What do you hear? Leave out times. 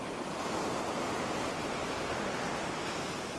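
Ocean surf.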